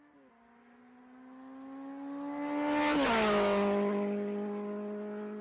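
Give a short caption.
Electric treadmill motor running with a steady whine and a stack of overtones, growing louder and creeping up in pitch.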